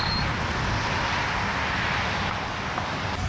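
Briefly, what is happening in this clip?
Steady outdoor noise dominated by wind rumbling on the camcorder's microphone.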